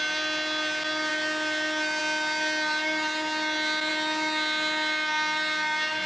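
Rockwell Sonicrafter oscillating multi-tool running steadily with a loud, even buzzing whine, its blade cutting through drywall.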